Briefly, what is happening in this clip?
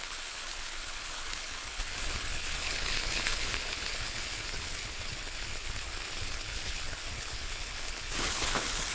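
Meat sizzling in a ridged grill pan over a campfire: a steady high hiss with a few small pops.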